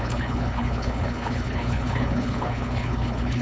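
Room tone: a steady low hum with a thin hiss and a few faint, scattered ticks.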